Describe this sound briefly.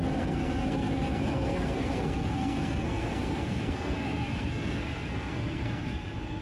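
A Sydney Trains double-deck electric passenger train pulling away from the station.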